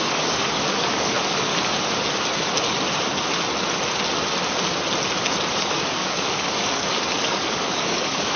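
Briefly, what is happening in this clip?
Steady rain, an even hiss that does not change.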